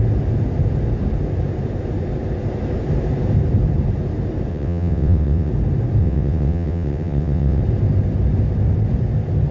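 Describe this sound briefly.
Steady low rumble of a car driving along a city street: road and engine noise from the moving car.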